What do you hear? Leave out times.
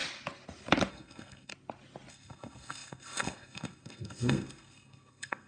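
Clear plastic wrapping being pulled off a pack of notebook paper sheets, and the sheets rustling as they are handled.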